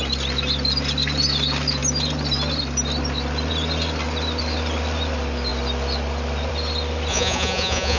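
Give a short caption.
John Deere 326D skid steer's diesel engine running steadily as the machine drives on steel over-the-tire tracks across loose fill.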